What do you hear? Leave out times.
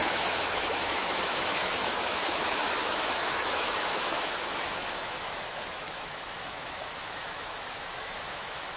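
Shallow forest stream running over a rocky bed: a steady rush and ripple of water.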